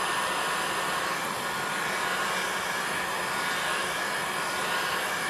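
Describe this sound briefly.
Hand-held Black & Decker heat gun running steadily on a turned-down setting: a constant rush of blown air with a faint whine.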